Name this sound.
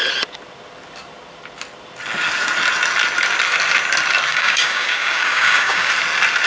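toy train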